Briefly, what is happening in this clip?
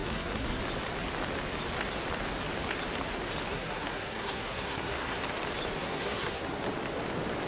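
Steady rain falling on forest leaves: a dense, even hiss with scattered individual drop ticks.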